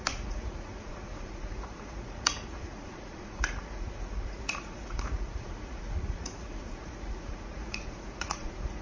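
A spoon and hand knocking against a plastic jar: about eight sharp, light clicks at irregular intervals, roughly a second apart, over a low background rumble.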